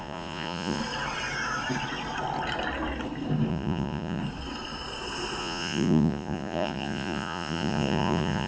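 Underwater sound of a diver's breathing gear: muffled gurgling and bubbling of exhaled air, in recurring low bursts, the loudest about six seconds in, over a steady watery hiss.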